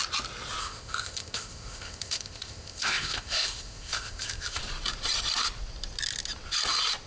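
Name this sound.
handling noise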